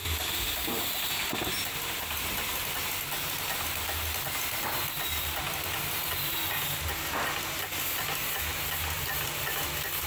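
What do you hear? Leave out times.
Clicks and knocks of metal on metal from a hand-pumped hydraulic jack and its lever, working a steel press that bends a steamed teak strip over a curved form. They come unevenly, bunched in a few spells, over a steady hiss.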